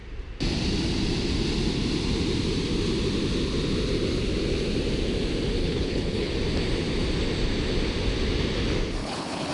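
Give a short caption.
Steady rush of fast-flowing stream or waterfall water.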